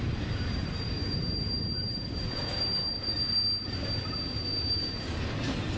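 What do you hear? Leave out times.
Freight train of trailers on flatcars rolling past close by, a steady heavy rumble of steel wheels on rail.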